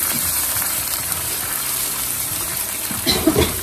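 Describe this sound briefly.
Tomato sauce and spices frying in oil in a lidded non-stick pan: a soft sizzle with a few sharp knocks.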